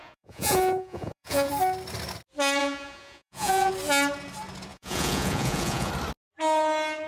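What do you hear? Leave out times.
British diesel locomotive two-tone horns sounded in many short blasts of alternating high and low notes.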